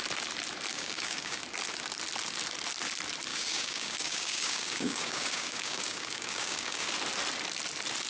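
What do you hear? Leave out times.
Clear plastic packaging crinkling and rustling as it is handled and pulled open by hand, with irregular small crackles throughout.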